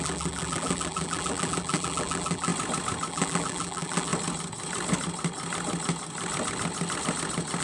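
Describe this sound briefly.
Sewing machine starting suddenly and running steadily at speed, stitching through a quilt.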